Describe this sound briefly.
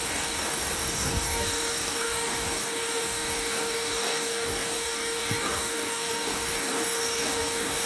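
A few knocks.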